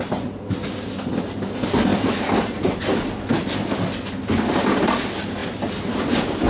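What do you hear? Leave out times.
Cardboard boxes scraping and rustling against each other as a snug inner box is worked up and out of a large outer carton, with scattered knocks.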